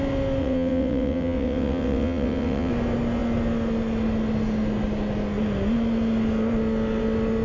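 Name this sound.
motorcycle engine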